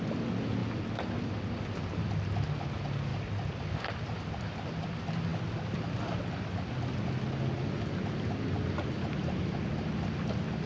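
Steady rain falling, with two sharp knocks about one and four seconds in.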